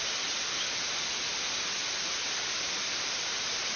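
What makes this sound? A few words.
air pump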